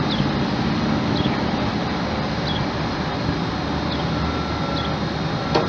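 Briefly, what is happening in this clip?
UpRight TM12 vertical mast lift raising its platform, its battery-powered hydraulic pump running steadily, with a sharp click as the lift starts.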